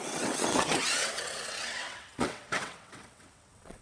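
Arrma Kraton 6S brushless electric RC monster truck driving hard over loose dirt: a motor whine rising and falling over the rough noise of tires throwing dirt, then two sharp knocks about a third of a second apart, a little over two seconds in, before the noise dies away.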